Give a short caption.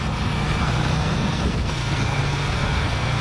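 Yamaha Virago 250's air-cooled V-twin engine running steadily as the motorcycle is ridden along a road. It is heard close up from low beside the engine.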